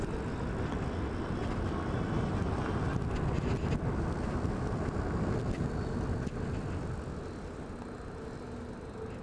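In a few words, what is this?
traffic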